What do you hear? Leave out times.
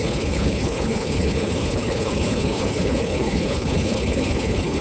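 Loud, steady rush of water gushing from an outlet and churning white in an irrigation channel.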